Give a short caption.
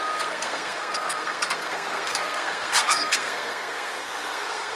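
Komatsu PC200LC tracked excavator travelling.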